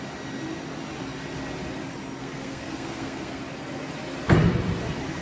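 Steady hum of a running UV flatbed phone-case printer, with a single sharp thump about three-quarters of the way through.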